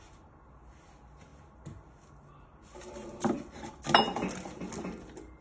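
Heavy cast-iron test weights clanking against each other as one is set down beside another, with two loud metallic clanks about three and four seconds in, the second ringing briefly, then a few lighter knocks.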